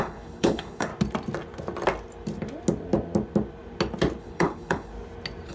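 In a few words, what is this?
hammer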